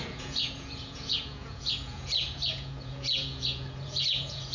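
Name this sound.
bird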